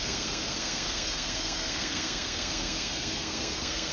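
Steady hiss of falling rain, with a faint steady hum beneath it.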